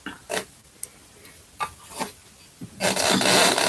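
Handling noise from the camera being adjusted by hand: a few short faint rubs and scrapes, then a louder rub lasting nearly a second near the end.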